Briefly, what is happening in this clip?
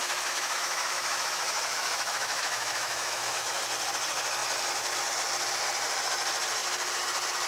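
Mesmergraph magnetic sand drawing machine running: its gear-driven turntable turning under the table while steel balls roll through fine aluminum oxide powder. The result is a steady mechanical whir and hiss with a constant hum.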